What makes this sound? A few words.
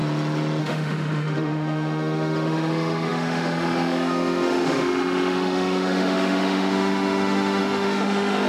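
car engine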